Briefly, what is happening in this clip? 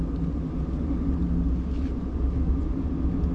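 Car on the move: a steady low rumble of engine and road noise.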